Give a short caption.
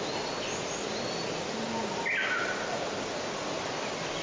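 Woodland ambience.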